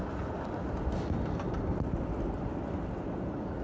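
Steady background noise of a city street at night, with two sharp clicks a little over a second in, the second one louder.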